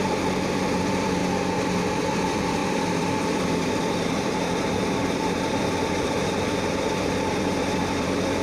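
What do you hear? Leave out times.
A belt-driven wheat thresher running with a steady, even mechanical drone while wheat sheaves are fed into it.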